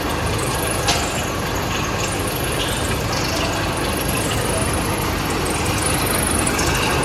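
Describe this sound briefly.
Continuous rotary-drum charcoal carbonization furnace and its discharge screw conveyors running.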